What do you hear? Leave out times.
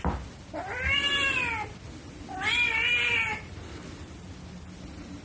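A grey Korat kitten meowing repeatedly, about seven short meows, each rising and falling in pitch.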